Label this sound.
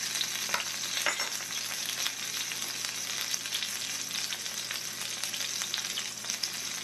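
frying food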